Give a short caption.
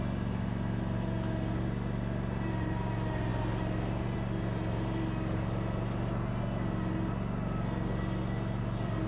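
Steady engine drone while a Polaris Ranger side-by-side tows the stuck riding lawnmower free on a tow strap, holding an even pitch throughout.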